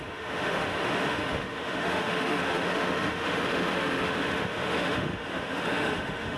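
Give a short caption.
Small two-stroke racing kart engines buzzing as junior cadet karts run past on the circuit, the sound swelling and fading as they go by.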